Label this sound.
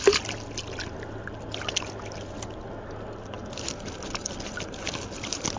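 water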